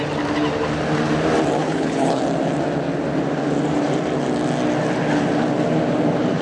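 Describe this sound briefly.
A pack of Renault Clio Cup race cars passing at racing speed. Several engines run at high revs together, their pitches rising and falling as the cars accelerate and shift.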